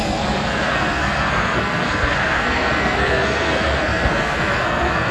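Steady highway traffic noise: tyres and engines of trucks and cars passing on a multi-lane expressway, with one sharp click about four seconds in.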